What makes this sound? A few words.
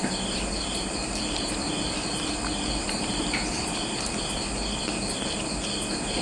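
cricket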